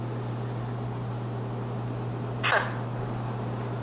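A steady low hum with a faint hiss underneath, broken by one short falling chirp near the end.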